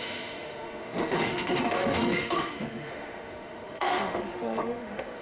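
Stainless-steel pots and a non-stick pan clattering against each other and the dishwasher's wire rack as they are handled. There is a run of clinks and knocks in the first half and one sharp metal knock about four seconds in.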